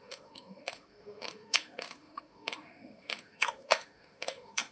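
Raw basmati rice grains being crunched between the teeth: about a dozen sharp, irregular cracks, some much louder than others.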